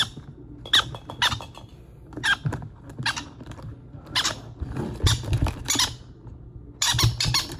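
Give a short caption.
Baby green-cheeked conures squawking and squeaking in rapid clusters of short calls while being syringe-fed: the food-begging calls of hand-fed chicks.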